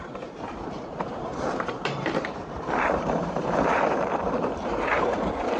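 Skateboard wheels rolling over rough concrete as the skater pushes along. The sound grows louder as the board picks up speed, with a few sharp clicks about one and a half seconds in.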